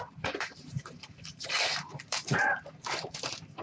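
Foil trading-card packs being torn open and cards handled: a run of short crinkles, rips and rustles. Around the middle come two louder, brief sounds, one with a falling whine-like pitch, of unclear source.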